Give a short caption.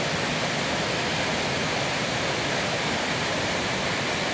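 Water rushing steadily over the low rocky cascades of a forest waterfall.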